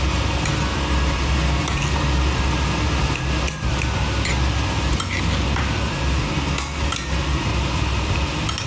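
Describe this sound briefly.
A metal spoon stirring a mashed eggplant mixture in a bowl, clinking and scraping against the bowl with scattered sharp clicks, over a steady low hum.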